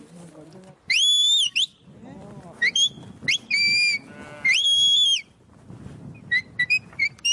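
Sheepdog handler's whistled commands to a working dog. He gives a series of high whistles, several long and level that rise at the start and drop at the end, with short ones between them. Near the end comes a run of quick short chirps.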